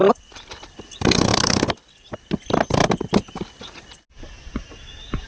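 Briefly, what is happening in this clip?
Floor-laying work: bursts of scraping and knocking from boards being handled and fitted.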